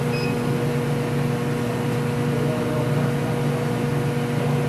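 Steady electrical hum of running mechanical-room equipment, with one short faint beep just after the start.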